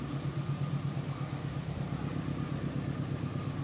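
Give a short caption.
An engine running steadily with an even low throb.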